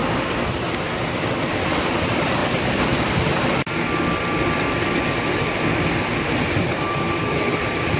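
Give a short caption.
Steak sizzling on the grate of a charcoal kettle grill.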